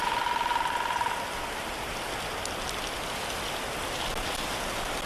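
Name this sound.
ambient noise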